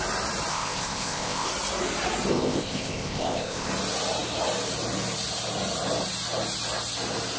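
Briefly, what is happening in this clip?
Pressure washer wand spraying a high-pressure jet of water against a jet ski's hull, a steady hiss with a steady low hum underneath.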